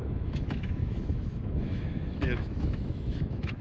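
Wind buffeting the microphone: a steady low rumble, with a brief snatch of voice about two and a half seconds in.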